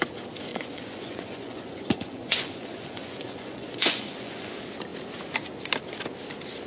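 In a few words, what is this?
sticks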